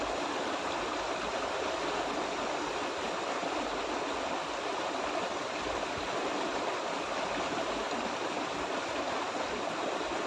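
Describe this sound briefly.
Small rocky stream rushing and splashing steadily over a low cascade.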